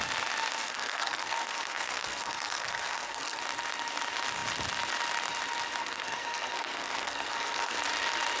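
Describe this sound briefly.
Twin jet engines of an easyJet Airbus A320-family airliner spooling up for take-off.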